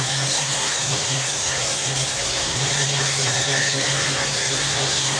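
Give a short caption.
Electric random orbital sander running steadily against the bare steel of a front axle, sanding it toward a 400-grit finish.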